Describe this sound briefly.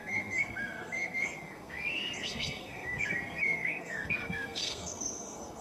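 Several small songbirds chirping and singing faintly, many short twittering phrases overlapping throughout.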